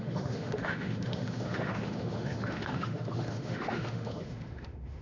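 Kayak paddling: the paddle blades dipping and pulling through lake water, with splashes and drips about once a second.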